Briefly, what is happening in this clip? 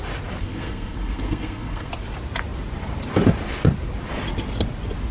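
A few knocks and clicks of metal parts being handled and set down on a cutting mat.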